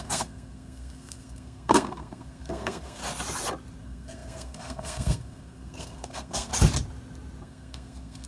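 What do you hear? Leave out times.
Workbench handling noises.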